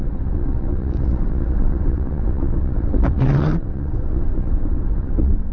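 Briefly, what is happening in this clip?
Steady road noise heard from inside a car cruising at highway speed: a low tyre and engine rumble.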